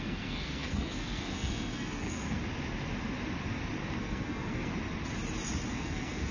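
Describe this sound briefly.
LNER Azuma (Hitachi Class 800-series) train running slowly along the platform: a steady low rumble of wheels on rail.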